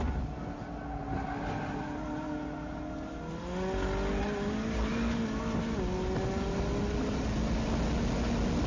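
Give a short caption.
McLaren 675LT Spider's twin-turbo V8 heard from the open cockpit with heavy wind rush, pulling hard at high speed.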